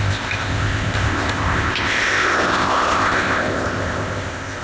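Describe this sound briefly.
Carved wooden bucksaw parts being handled and fitted together on a wooden deck.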